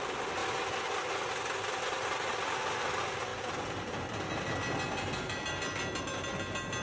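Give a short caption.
A dhol-tasha band playing: many large dhol barrel drums beaten with sticks in a dense, unbroken, loud rhythm.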